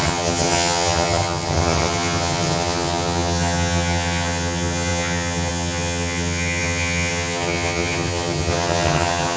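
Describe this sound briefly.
2015 Toyota RAV4's 2.5-litre inline-four engine running, heard close up in the open engine bay.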